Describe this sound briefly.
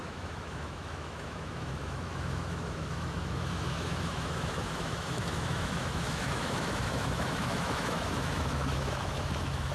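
Toyota Tundra pickup driving through a shallow, rocky stream: water rushing and splashing around the tyres over the low sound of the engine. It grows louder as the truck comes close and drives past.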